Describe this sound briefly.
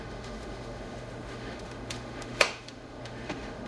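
A frying pan set down on a glass-top electric stove with a loud clatter.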